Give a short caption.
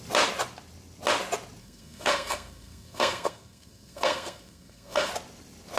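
Kitchen knife slicing a round zucchini into thin half-moon slices on a cutting board.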